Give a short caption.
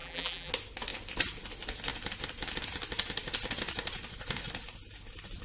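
A paper sachet of ground black pepper being shaken and tapped over a plastic tub: a quick, uneven run of faint light clicks and paper rustles.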